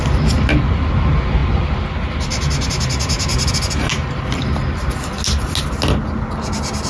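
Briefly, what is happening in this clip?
Brush-tip art markers rubbing back and forth on paper in several bouts of quick short strokes, laying one colour over another to blend them, with a few sharp clicks and taps as the markers are handled.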